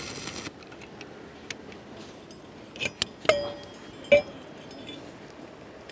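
A stick-welding arc sounds for about a second as a steel disc is tacked onto a steel rod. Then come three sharp metallic clinks with a short ringing, from the steel rod and disc being handled.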